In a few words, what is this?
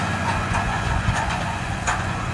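tractor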